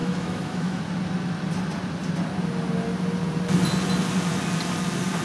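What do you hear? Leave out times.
Volvo EC480E high-reach demolition excavator's diesel engine running steadily while its demolition tool tears into a steel silo, with irregular metal bangs, cracks and crunches.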